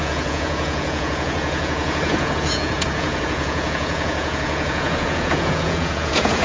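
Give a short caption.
A van's engine idling steadily.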